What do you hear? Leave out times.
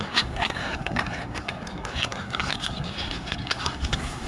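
Small boxed eyeshadow compact handled close to the microphone: irregular sharp clicks and crackles of the packaging as it is turned over in the hands.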